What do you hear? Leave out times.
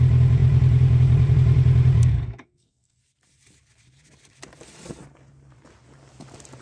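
Motorcycle engine idling steadily.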